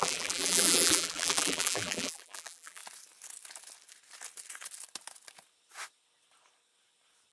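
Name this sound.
plastic cover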